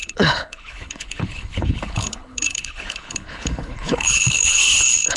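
Shimano Metanium DC baitcasting reel working through a cast and retrieve: a high steady whine as the spool pays out line, heard briefly at the start and again for about a second from about four seconds in, with small clicks from the reel between, over low wind rumble on the microphone.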